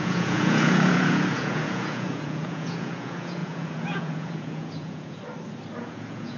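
A passing vehicle, swelling to its loudest about a second in and then fading, over a steady outdoor background.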